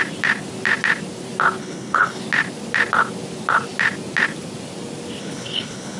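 Smartphone keyboard key-tap clicks as a search query is typed: about a dozen quick, unevenly spaced taps that stop about two-thirds of the way in.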